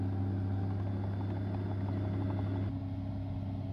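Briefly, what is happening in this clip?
Diesel engine of a heavy earthmoving machine running steadily, its revs rising and falling.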